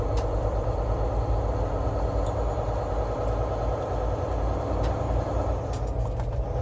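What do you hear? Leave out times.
Steady low engine rumble heard inside a truck's cab while it creeps in slow traffic.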